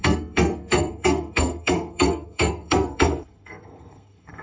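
Hammer blows in a fast, even series, about three a second and eleven in all, each with a bright ring, stopping about three and a half seconds in.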